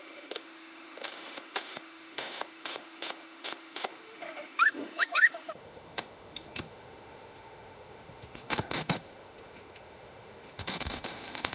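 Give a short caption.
Stick welding arc crackling and spitting in irregular sharp pops over a steady hum.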